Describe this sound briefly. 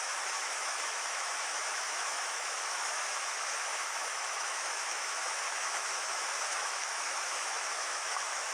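Mountain river rapids rushing over boulders: a steady, unbroken rush of water.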